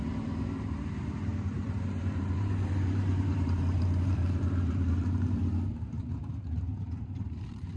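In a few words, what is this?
race car engine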